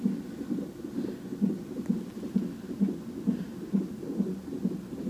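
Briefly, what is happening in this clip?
Fetal heartbeat from a Doppler fetal monitor's loudspeaker.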